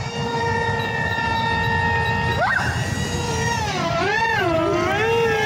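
Electric motor of a toy RC jet plane whining in flight: a steady high-pitched whine that sways up and down in pitch in the last couple of seconds as the plane manoeuvres. A brief sharp rising squeak about two and a half seconds in is the loudest sound.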